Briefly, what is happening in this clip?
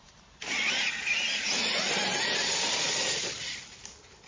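Kyosho Mad Force VE brushless electric RC monster truck driving over leaf-covered dirt.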